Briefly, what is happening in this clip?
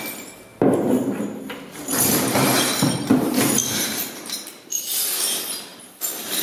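Broken glass being swept with a push broom across a hard floor.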